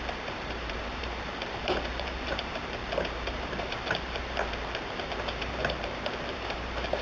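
Hand-cranked automaton's wooden gears, cams and levers turning, giving irregular soft clicks and knocks, with one sharper knock about two seconds in.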